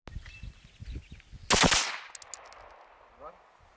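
Pistol fired in a rapid string of about four shots within half a second, about two seconds in, followed by an echo trailing off.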